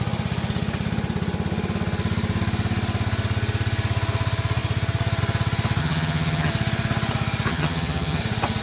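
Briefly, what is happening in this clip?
Small engine of a ride-on backyard-railway diesel-outline locomotive running steadily as the train rolls along the track.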